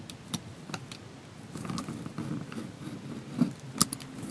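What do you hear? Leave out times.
Utility knife blade scoring through cardstock.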